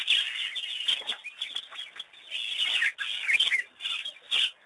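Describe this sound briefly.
A flock of birds chirping and calling in dense, overlapping chatter, busier in some stretches than others.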